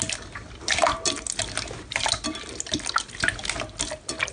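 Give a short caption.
Hands squishing and swishing clear 'fake water' slime in a glass bowl: a steady stream of irregular wet clicks, pops and squelches.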